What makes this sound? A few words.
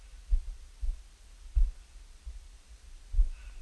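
footsteps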